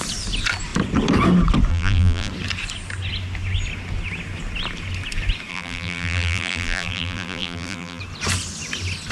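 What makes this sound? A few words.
water splash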